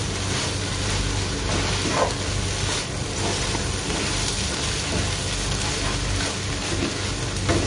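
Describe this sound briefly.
Toasted bread pieces being stirred through masala in a hot nonstick pan over a light sizzle, with scattered scrapes and taps of the stirring utensil against the pan.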